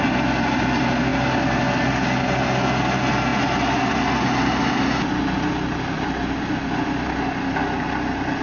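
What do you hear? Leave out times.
Diesel engines of single-drum road rollers running steadily as they compact a gravel road base.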